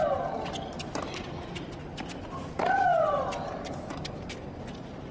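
Tennis rally: a racket strikes the ball hard twice, about three seconds apart, each hit followed at once by a player's loud shriek that falls in pitch, with a fainter ball hit or bounce between them.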